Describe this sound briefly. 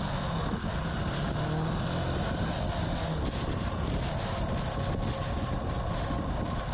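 The Archive Motor AM60's buzzy 125cc engine running as the motorcycle rides along, with wind buffeting the microphone.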